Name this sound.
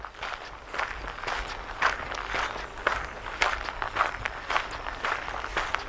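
taps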